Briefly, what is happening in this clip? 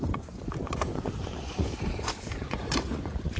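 Wind rumbling on the microphone by the sea, with scattered scrapes and taps from hands digging into wet sand.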